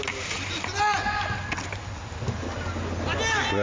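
A football kicked with a sharp double thud about a quarter second in, followed by players' voices calling faintly across the pitch.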